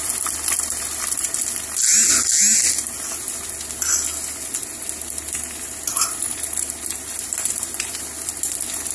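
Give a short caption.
Beaten eggs sizzling and crackling in a hot nonstick frying pan, with a utensil scraping and stirring through them; a few louder scraping strokes stand out.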